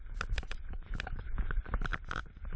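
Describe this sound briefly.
Mountain bike clattering and rattling over a rocky singletrack descent, a dense run of irregular knocks and clicks as the wheels hit stones, over a heavy rumble of wind buffeting the microphone.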